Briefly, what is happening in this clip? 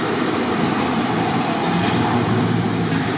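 A motor vehicle passing.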